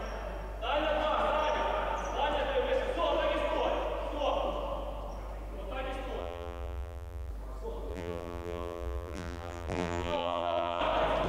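Futsal players' voices calling out across a large, echoing sports hall, with a couple of sharp ball kicks near the end.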